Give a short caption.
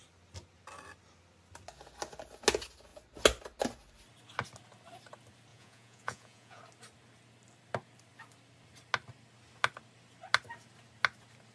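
Kitchen knife cutting canned Spam on a plastic cutting board.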